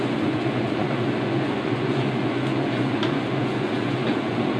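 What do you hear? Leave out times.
Metal slotted spatula scraping and tapping in a frying pan as chopped garlic is stir-fried, with a few sharp clinks.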